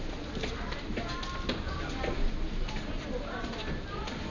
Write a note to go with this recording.
same procedure as every year. beeps and murmer and steps ons stairs, christmas bookstore ambience